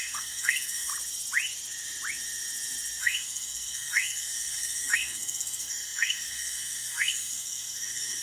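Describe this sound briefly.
Frog calls.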